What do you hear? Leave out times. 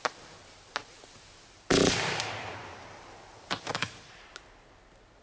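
Silent 25 mm consumer firework battery firing: a string of sharp, light pops.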